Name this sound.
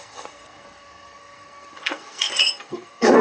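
metal parts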